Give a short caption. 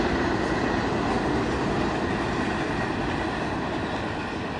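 Intermodal freight train of double-stack container and trailer cars rolling past on the rails, a steady loud rumble and rattle of wheels.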